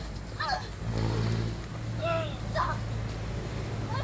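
Staged fight scuffle: a sharp thud at the very start, then short shouted cries, over a low steady hum from about a second in.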